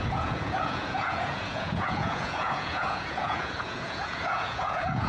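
An animal calling in short, repeated yapping calls, about two to three a second, like a small dog barking. A low rumble swells briefly about four and a half seconds in.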